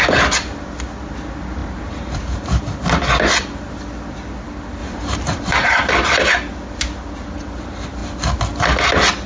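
Kitchen knife cutting raw chicken breast into pieces in a glass baking dish: four short bursts of quick cutting strokes, the blade clicking against the dish.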